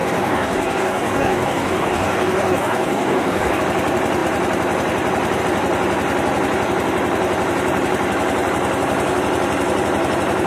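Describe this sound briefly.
Ursus 1201 tractor's six-cylinder diesel engine running steadily under load while pushing hay, heard from the tractor with a constant rattle and vibration.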